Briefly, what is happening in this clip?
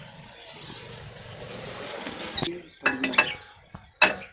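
A few sharp metallic clinks.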